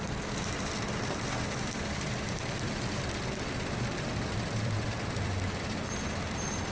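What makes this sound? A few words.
machine hum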